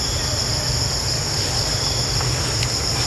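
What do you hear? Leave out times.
Steady high-pitched drone of insects in the forest.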